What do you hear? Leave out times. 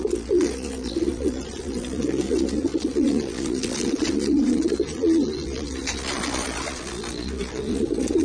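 Silver Modena pigeons cooing over and over in quick, overlapping low phrases, the display cooing of a male puffed up with its tail fanned as it courts another bird.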